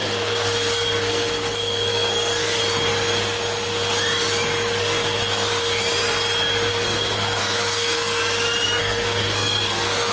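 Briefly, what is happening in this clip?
Hoover WindTunnel upright vacuum running with its air-driven turbo brush wand attachment on a rug. Over the steady motor drone, the brush's air turbine whines, rising and falling again and again as it accelerates and decelerates with use.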